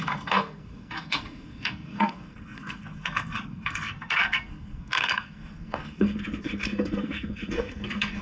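Steel combination wrench clinking and ticking against bolts and the sheet-metal fuel tank of a small pressure-washer engine while the tank is unbolted: irregular sharp metallic clicks, the loudest about half a second in and about five seconds in. A faint steady low hum comes in about six seconds in.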